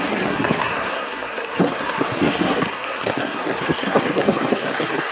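Boeing 747-400 jet engines at low taxi thrust, a steady hiss, with irregular low rumbles from storm wind buffeting the microphone.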